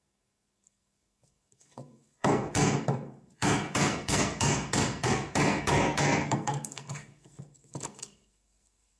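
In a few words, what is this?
mallet and chisel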